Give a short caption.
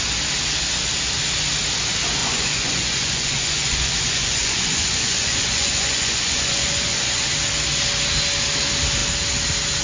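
Ryko Radius HT touchless car wash spraying water onto a vehicle: a steady hiss of spray with a low hum underneath.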